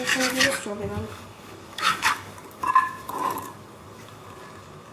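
Tissue paper rubbing and crinkling against a wet strawberry in quick scrubbing strokes for about a second and a half, then a few scattered rustles and a sharp knock about two and a half seconds in.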